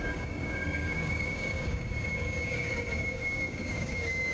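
Amtrak Superliner double-deck passenger cars rolling past, their steel wheels giving a steady high-pitched squeal over a continuous low rumble of wheels on rail.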